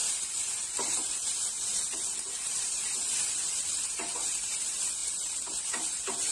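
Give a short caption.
Boiled instant noodles frying in oil in a kadai, a steady sizzle, while a wooden spatula stirs them and knocks against the pan now and then.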